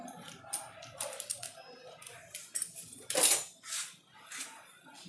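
Small metallic clicks and clinks of a 4 mm Allen key working the bolts of a bicycle stem faceplate, with one louder scrape about halfway through.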